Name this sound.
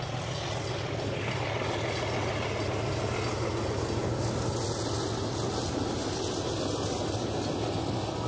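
train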